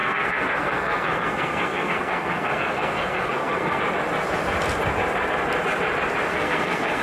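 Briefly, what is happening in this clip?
Steam locomotive approaching under power, its exhaust beating steadily with hissing steam, growing louder as it nears.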